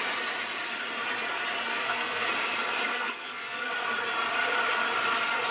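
Freight train's bulk hopper wagons rolling past on a curve, steel wheels squealing against the rails over the running noise of the wagons, with a brief lull about three seconds in.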